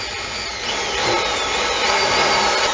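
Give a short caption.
Corded electric drill spinning a whisk attachment to mix soap batter, its whine sweeping up and down in pitch.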